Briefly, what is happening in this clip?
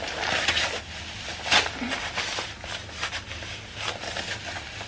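Rustling and rubbing of a padded winter jacket's fabric as it is pulled on over the head, a struggle because the neck zipper is still closed. A steady low hum runs underneath.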